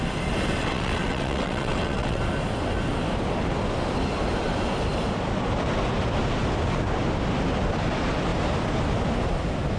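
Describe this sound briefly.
Steady rush of breaking surf mixed with wind buffeting the microphone.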